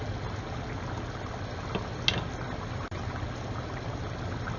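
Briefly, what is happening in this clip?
Fish curry simmering in a pan, a steady bubbling with a low hum beneath it, broken by a few sharp knocks.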